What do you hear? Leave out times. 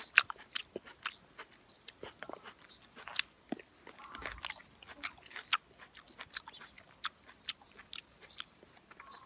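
Close-miked chewing of ripe plums.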